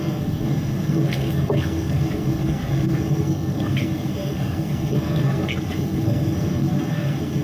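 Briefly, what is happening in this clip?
Wooden spatula stirring a thick coconut-milk and flour batter in a nonstick pan, with soft wet squelches and small scattered clicks as the batter thickens on the heat, over a steady low hum.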